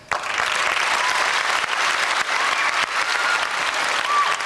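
An audience applauding, breaking out suddenly and holding steady, with a few short whistles over it.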